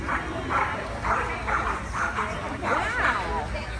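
A dog barking repeatedly, about six sharp barks in the first two and a half seconds, then a burst of higher calls that rise and fall in pitch.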